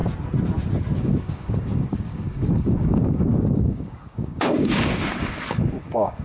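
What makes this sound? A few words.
rifle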